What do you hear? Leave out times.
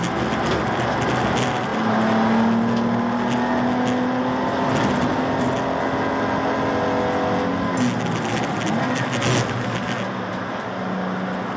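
BMW Z4 Coupe race car's engine heard from inside the cockpit at racing speed, the revs climbing through the gears and falling under braking and downshifts several times, over wind and road noise.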